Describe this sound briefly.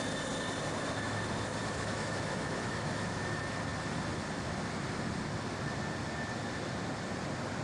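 Helicopter rotor and turbine noise as it lifts off a helideck and flies away.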